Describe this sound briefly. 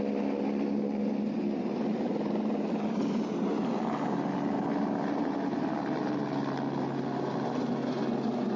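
Helicopter turbine and rotor noise, loud and steady, as helicopters lift off from the helipad and fly low past.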